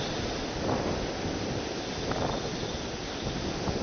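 Steady wind noise buffeting a small camera microphone, over the wash of surf on the rocks.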